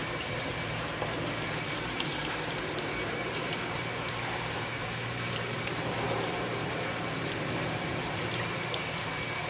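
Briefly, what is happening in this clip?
Water running steadily from a tap over the roots of hydroponic leafy vegetables as they are rinsed by hand, splashing into the sink basin below.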